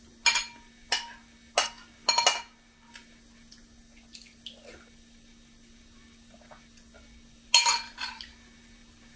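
Metal spoon clinking against a glass bowl while scooping cereal with milk: a quick run of four or five clinks in the first few seconds, then one more about eight seconds in.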